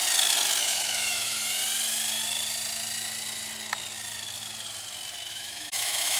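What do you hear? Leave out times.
Electric motor of an Xtreme Hobby XHC-100 RC car whining, its pitch rising and falling as the car speeds up and slows, with a loud hiss.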